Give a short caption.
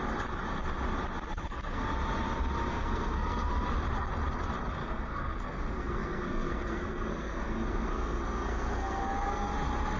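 Go-kart engine at racing speed heard from on board, its pitch climbing slowly along each straight and falling back for the corners, several times over, with a heavy low rumble underneath.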